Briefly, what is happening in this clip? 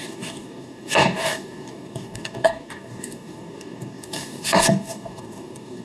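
Chef's knife cutting a peeled yellow onion on a wooden cutting board.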